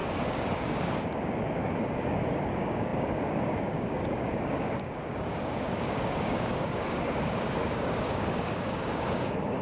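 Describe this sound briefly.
Flooded river water rushing over a low dam and churning into whitewater: a loud, steady roar of water.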